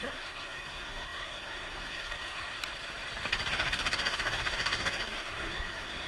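Four-stroke 270cc kart engine running at low speed, getting louder for a couple of seconds about three and a half seconds in, then easing off again.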